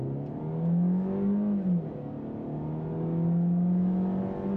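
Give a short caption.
MINI Cooper S Paceman's turbocharged 1.6-litre four-cylinder accelerating hard, heard inside the cabin. The engine note rises.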